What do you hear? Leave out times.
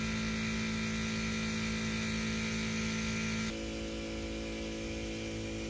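Air compressor running with a steady hum under the hiss of a gravity-feed spray gun spraying paint.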